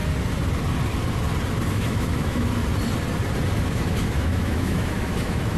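Steady low background hum and rumble of a store interior, with a single light knock at the very start as a small brass pitcher is set down on a shelf.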